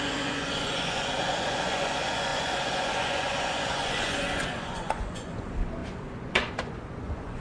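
Electric heat gun blowing steadily while shrinking clear heat-shrink tubing over a wiring connector; it stops about four seconds in. A few light clicks and taps follow.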